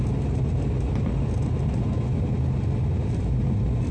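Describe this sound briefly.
Turboprop airliner engine and six-bladed propeller running at steady low power, heard from inside the cabin: a loud, even, low hum that does not rise or fall.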